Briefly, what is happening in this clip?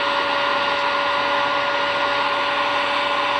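A 1500 W electric heat gun shrinking heat-shrink tubing onto a battery cable terminal. It is switched on, and its fan spins up to a steady whine over a rush of air.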